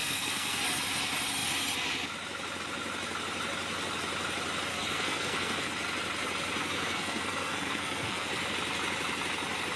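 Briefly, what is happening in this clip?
Bandsaw sawmill running steadily, its blade cutting acacia wood slabs in repeated passes.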